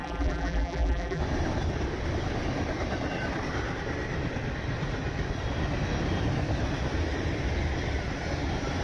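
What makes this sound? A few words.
freight train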